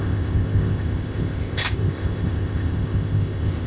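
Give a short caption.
Freight train of tank cars rolling past close by: a steady low rumble of steel wheels on rail.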